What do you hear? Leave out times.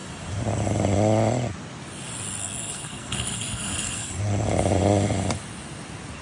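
Two people snoring in turn.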